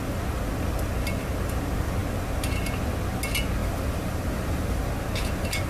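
Loose needle bearings being picked up one at a time on a slightly magnetic flat screwdriver and set into a greased bearing bore, giving a few faint clicks a second or so apart over a steady low hum.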